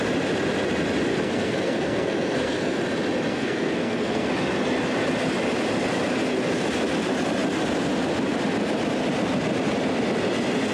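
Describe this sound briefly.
Mixed freight train of autoracks, hoppers and tank cars rolling past at close range: a loud, steady rumble and clatter of steel wheels on the rails that never lets up.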